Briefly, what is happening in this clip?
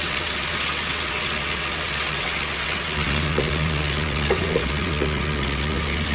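Garlic paste and whole spices sizzling as they fry in hot oil in a metal pot, stirred with a wooden spatula that scrapes and taps the pot now and then.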